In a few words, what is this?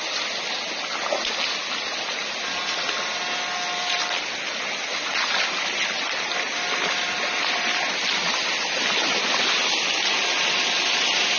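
stream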